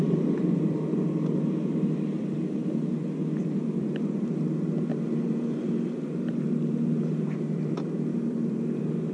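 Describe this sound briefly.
An engine running steadily.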